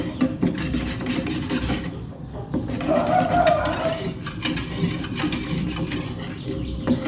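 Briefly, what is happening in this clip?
Wire whisk stirring a thick green cornstarch-and-coconut-milk mixture in an aluminium pot, with rapid clicking and scraping of the wires against the metal.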